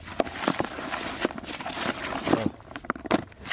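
Hands mixing damp soil and rice grains in a plastic basin: irregular rustles and sharp clicks, with a plastic bag crinkling as the rice is poured in.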